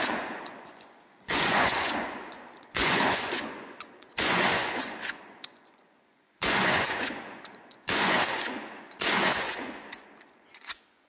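12-gauge pump-action shotgun firing slugs: seven shots in quick succession, about one and a half to two seconds apart, each with a long fading tail. Short clicks of the action being worked fall between some of the shots.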